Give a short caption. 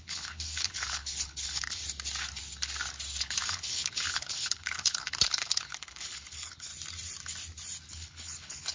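Aerosol spray-paint can (Diton Premium) hissing in many short bursts, one after another, as a repeat coat is laid on to make the finish glossier.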